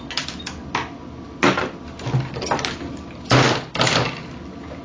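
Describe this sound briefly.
A few sharp knocks and clatters as a printed circuit board and a soldering gun are handled and set down on a workbench.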